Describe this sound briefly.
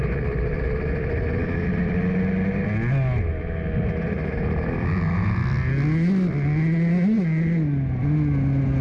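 Motocross dirt bike engine, heard close up while riding, revving up and dropping back again and again as the throttle opens and closes through the gears.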